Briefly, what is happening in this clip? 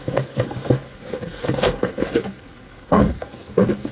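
Cardboard packaging being handled: small cardboard product boxes lifted out of a shipping carton, with rustling, scraping and a few sharp knocks.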